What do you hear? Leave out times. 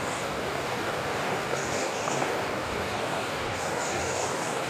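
Background animal calls over a steady hiss.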